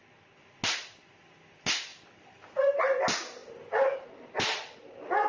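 A small hammer striking a tile floor, five sharp cracks about a second apart. From about halfway through, a dog barks several times between the strikes.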